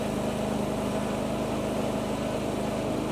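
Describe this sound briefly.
Petrol engine of a Woodland Mills HM126 portable bandsaw sawmill running loud and steady.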